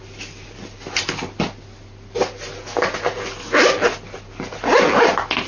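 Nylon Maxpedition Fat Boy shoulder bag being opened and handled: a few faint clicks at first, then rough rustling and scraping of the fabric and flap as things are pushed into a front pocket.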